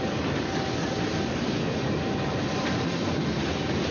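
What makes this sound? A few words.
freight train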